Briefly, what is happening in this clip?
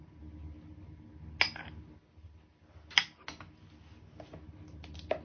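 A spatula knocking and scraping against a blender jar and a small glass cup while scooping out thick frozen-fruit soft serve.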